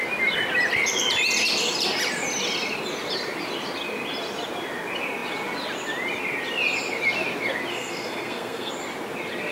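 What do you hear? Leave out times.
Small songbirds chirping and singing, many short calls and quick up-and-down notes, busier in a few spells, over steady background noise.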